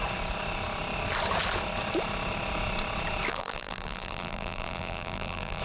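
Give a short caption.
Steady night-time chorus of insects and frogs, many unchanging pitches with the strongest a high, thin whine.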